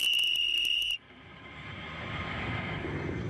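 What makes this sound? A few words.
electronic tone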